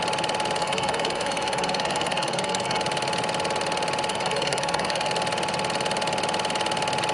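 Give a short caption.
Film projector running: a steady mechanical whirr with a constant motor hum that starts abruptly and holds unchanged throughout.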